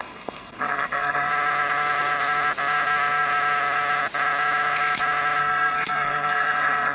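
An insect buzzing its wings in a steady, even-pitched drone that starts about half a second in, breaks off briefly a few times and stops near the end. Two sharp clicks come in the second half.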